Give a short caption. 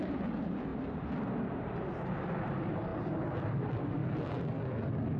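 F-35A Lightning II's Pratt & Whitney F135 turbofan, loud and steady, as the jet pulls up into a near-vertical climb. It is a dense jet roar with a faint ragged crackle on top.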